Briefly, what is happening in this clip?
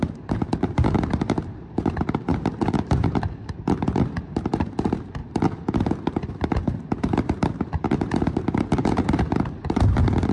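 Aerial fireworks shells bursting in rapid succession.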